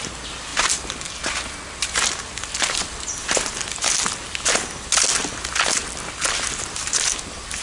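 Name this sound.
footsteps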